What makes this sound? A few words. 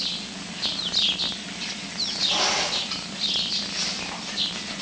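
bird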